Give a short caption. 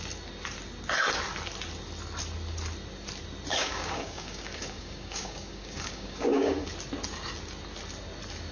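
Steel spoon stirring and mashing thick, wet tapioca and chicken mix in a clay pot.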